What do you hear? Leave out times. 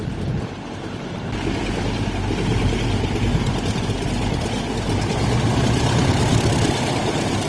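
Piston engines of vintage twin-engine propeller aircraft running as they taxi past.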